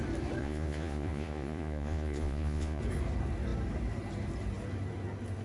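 Indoor hall ambience: indistinct voices of people talking over a steady low rumble.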